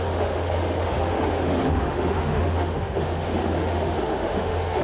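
Sea water washing against shoreline rocks, a steady rushing, with wind rumbling on the microphone.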